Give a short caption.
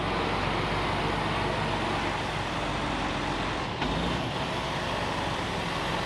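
Diesel engine of a flatbed semi truck running as the truck drives and manoeuvres slowly along a gravel driveway, its engine pitch rising and falling as it moves.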